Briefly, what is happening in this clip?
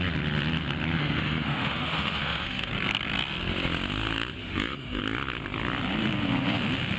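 Several off-road motorcycle engines running hard on a race course, revving up and down as the bikes ride past, over a steady mix of engine noise.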